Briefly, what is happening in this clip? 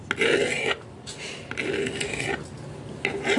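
Kitchen knife slicing through a tomato on a cutting board.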